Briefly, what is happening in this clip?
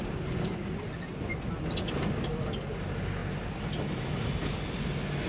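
Diesel bus engine running steadily under way, with road and tyre noise and a few short knocks and rattles, heard from inside the bus.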